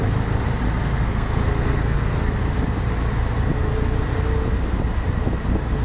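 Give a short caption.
Steady road traffic.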